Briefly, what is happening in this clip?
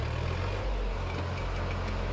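Diesel engines of a JCB backhoe loader and a Sonalika tractor running steadily while the backhoe loads soil into the tractor's trolley.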